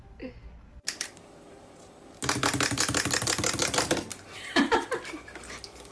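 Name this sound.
clicking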